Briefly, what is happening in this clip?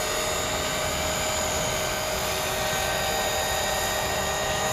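Electric 450-size radio-controlled helicopter in a Hughes 500 scale body flying: a steady whine from its motor and drive gears over the rotor blade noise.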